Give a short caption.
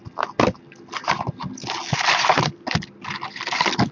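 A couple of sharp scissor snips cutting the plastic shrink-wrap on a box of hockey cards.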